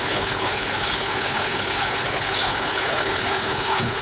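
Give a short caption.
Car engine running steadily at idle, a constant hum, with voices in the background.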